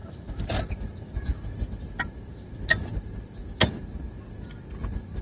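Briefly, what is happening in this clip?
A metal scoop clinking and knocking against the rim of an aluminium cooking pot as raw chicken feet are tipped into the water: scattered sharp clinks.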